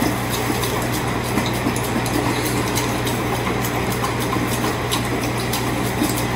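Puppy eating raw minced meat from a stainless steel bowl: wet chewing, lapping and smacking in a run of small irregular clicks.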